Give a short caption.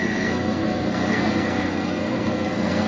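Metal-cutting bandsaw running and sawing through a 2-inch aluminium round bar, with a steady high whine through most of the cut.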